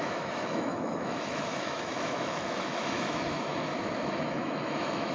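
Handheld gas-cartridge torch burning with a steady flame hiss as it chars the surface of wooden planks.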